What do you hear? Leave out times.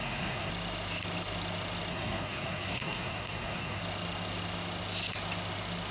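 Small metal embroidery scissors snipping through wound loops of wool yarn.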